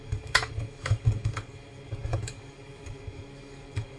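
A kitchen knife cutting boiled cabbage inside a metal cooking pot, the blade clicking against the pot bottom in irregular sharp taps. The taps come thickly in the first couple of seconds, then thin out to a single tap near the end.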